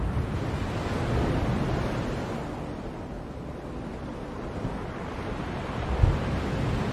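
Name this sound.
ocean waves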